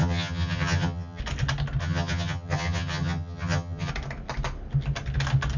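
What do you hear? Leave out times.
Typing on a computer keyboard.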